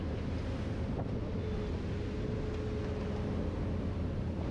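Wind buffeting the microphone on a moving speedboat, over the steady run of its engine and the rush of its wake. A faint steady whine sounds for a couple of seconds in the middle.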